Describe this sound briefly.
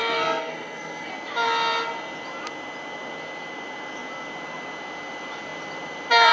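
Diesel locomotive air horn, from an Indian Railways WDP4D approaching with an express train, sounding three blasts.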